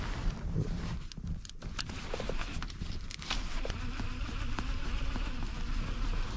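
Handling noise from a baitcasting rod and reel worked in gloved hands, with a few sharp clicks scattered through and a steady low rumble that grows stronger about halfway in.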